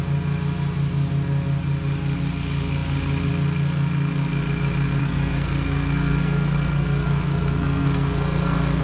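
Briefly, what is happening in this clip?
Engine of a Toro GrandStand HDM stand-on mower running steadily with the blades cutting grass, growing louder as the mower drives toward the microphone.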